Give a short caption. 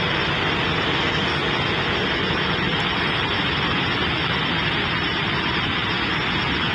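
Jet engines of an Airbus A320-214 at low thrust while it taxis, a steady, even noise with a faint low hum and no change in pitch.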